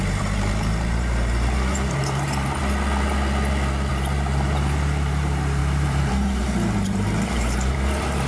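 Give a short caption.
Heavy-equipment diesel engine running steadily.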